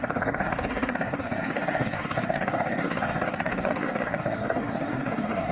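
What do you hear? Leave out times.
Low-flying Mi-8-type twin-turbine helicopter, loud and steady.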